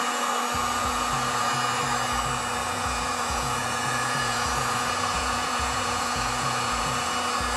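Heat gun running steadily: a continuous rush of blown air with a steady motor hum.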